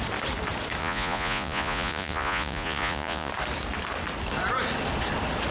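Footballers running on a training pitch: irregular footfalls and knocks, with faint voices in the background.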